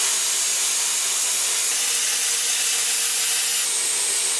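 Hand-held plasma cutter cutting through sheet metal: a loud, steady hiss of the air arc, with a faint steady hum underneath.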